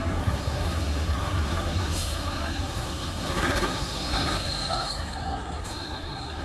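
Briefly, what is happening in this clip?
Diesel engine of a CC 203 diesel-electric locomotive running during a pre-departure engine test, with a deep steady hum.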